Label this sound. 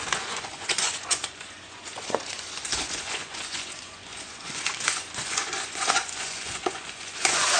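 plastic wrap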